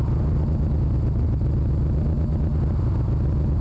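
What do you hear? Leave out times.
Motorcycle engine idling steadily, picked up very loud by a camera mounted on the bike itself.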